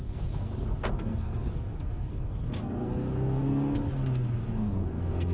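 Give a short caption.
Inside the cabin of a 2014 Volkswagen Golf GTI (Mk7): a steady low rumble of engine and tyres with a few light clicks.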